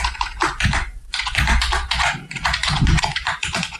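Typing on a computer keyboard: quick runs of key clicks, with short pauses about a second in and again about two and a half seconds in.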